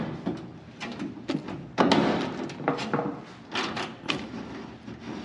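Irregular knocks and clicks of a socket wrench and extension against the car body's metal as a body bolt is worked into its hole, the loudest knock about two seconds in.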